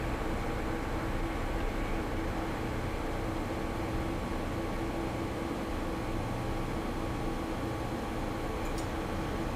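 Steady low background hiss and hum of room tone, with a single faint click near the end, like a mouse click.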